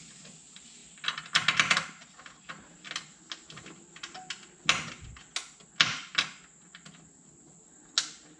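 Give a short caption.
Scattered clicks and light metal clinks of a bolt, washer and muffler support bracket being handled and fed through under the vehicle.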